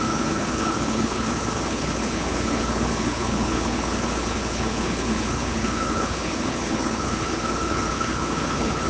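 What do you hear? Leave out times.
Hauser S 35-400 CNC jig grinder switched on and running: a steady mechanical hum and hiss with a thin, high, steady whine.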